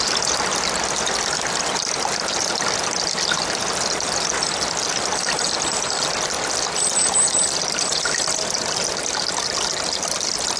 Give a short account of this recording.
My favourite place: a valley with small river. Three parts recording. First part is atmosphere of the place, in the second part mics are right on a tiny ice of river and third part - contact mics on iced branch